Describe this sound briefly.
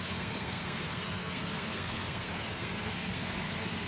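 Soybean cleaning line running: air-screen cleaner, gravity separator and destoner machinery giving a steady, loud rushing noise with a low hum underneath.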